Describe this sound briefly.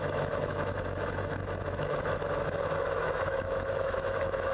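Motorcycle engine running at road speed, heard from the bike itself with road and wind noise.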